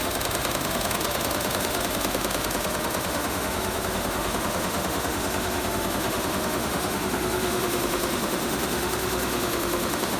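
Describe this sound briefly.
Artificial grass production machinery running steadily, a loud, fast, even mechanical clatter with no pauses.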